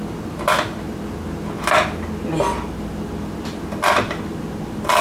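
Chef's knife slicing whole almonds on a wooden cutting board, the blade knocking down onto the board four times at uneven intervals of one to two seconds, with a fainter knock between the second and third.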